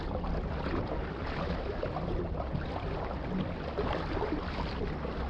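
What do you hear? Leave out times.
Water lapping and splashing against a kayak's hull, with lots of small splashes and wind buffeting the microphone.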